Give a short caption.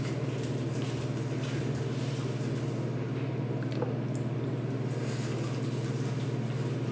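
Shower water running and spattering on skin and the shower floor, with irregular drips and splashes and a steady low hum underneath.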